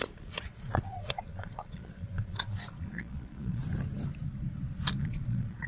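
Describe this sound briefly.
A macaque biting into and chewing a firm green-skinned mango.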